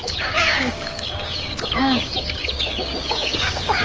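Chickens clucking, with a dense run of short high chirping calls over them.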